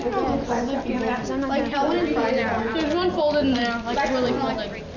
neoscenes: book sale at school
MO, USA, 25 February 2010